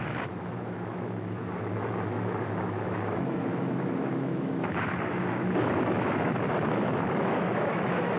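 Propeller aircraft engines droning steadily under a rushing noise, growing louder about five seconds in.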